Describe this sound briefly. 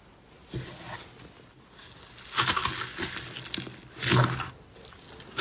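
Slime being handled in a bowl.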